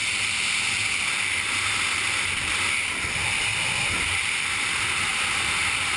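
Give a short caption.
Freefall airflow rushing over a camera's microphone during a wingsuit skydive: a loud, steady wind roar with a low rumble that holds without a break.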